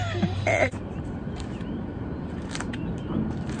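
A voice is heard briefly during the first second, then a faint outdoor background with scattered light clicks and a few short chirps.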